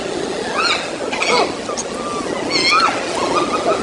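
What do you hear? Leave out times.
Infant pig-tailed macaque giving a string of short, high-pitched squeaky calls.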